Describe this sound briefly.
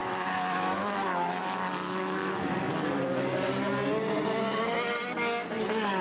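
Several autocross race cars' engines revving hard on a dirt track, their pitch climbing and dropping again and again with the gear changes.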